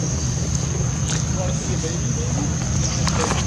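Outdoor ambience of a steady low hum and a steady high-pitched whine under faint vocal sounds. A few short crackles of dry leaves sound about three seconds in as a macaque walks off across the dirt.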